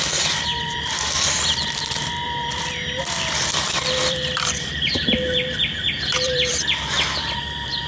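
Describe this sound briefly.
Outdoor animal sounds.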